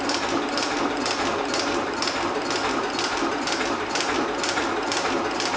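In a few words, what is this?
metal shaper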